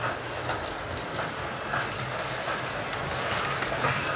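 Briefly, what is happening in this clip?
00-gauge model trains running on the track, the wheels clicking and rattling over the rails, with the locomotives' sound chips playing.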